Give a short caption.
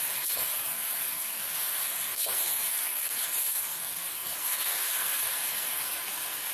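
Vegetables, mushrooms and bean curd sizzling in a hot wok with a steady hiss.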